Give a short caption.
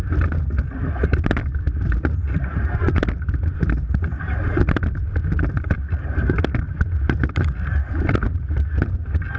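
Racing rowing eight underway.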